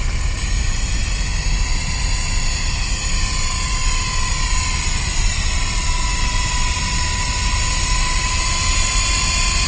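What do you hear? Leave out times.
Electric motor and rotor of an MJX F45 RC helicopter in flight: a steady high whine whose upper tones sweep up and down as it flies around. A low rumble of wind on the microphone runs under it.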